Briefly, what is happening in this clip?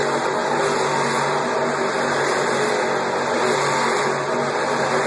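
El Toro Loco monster truck's supercharged V8 running hard.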